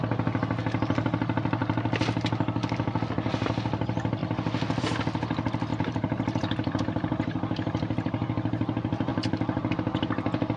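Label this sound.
engine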